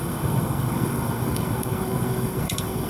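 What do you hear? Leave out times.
Metal climbing gear clinking and jingling: carabiners and other trad protection knocking together as a follower unclips and cleans gear from a crack and racks it on the harness. The clinks come faint and scattered, in short clusters with a few single sharp clicks.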